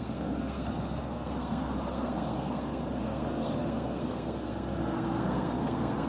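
Wind noise on the microphone outdoors, growing louder about four and a half seconds in, over a steady high-pitched hiss.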